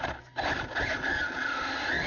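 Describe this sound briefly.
Onboard sound of an Arrma Fireteam 6S RC truck driving hard: the whine of its 2050Kv brushless motor rises and falls through repeated bursts of throttle, over drivetrain and tyre noise.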